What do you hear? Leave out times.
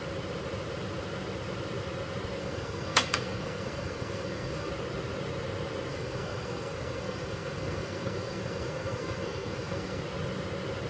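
Steady mechanical hum like a ventilation fan, broken by sharp clicks.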